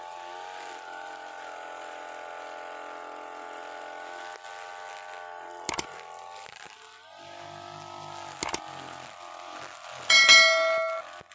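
Brush cutter engine running steadily while its 3 mm nylon trimmer line cuts grass down to the soil. Two sharp clicks come partway through, and near the end a loud ringing metallic clang sounds once and dies away within about a second.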